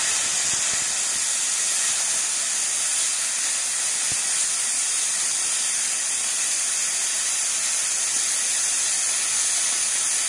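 Stahlwerk air plasma cutter cutting through a thick metal plate: a steady, loud hiss of the arc and its compressed air. The hiss drops to a quieter one about a second before the end.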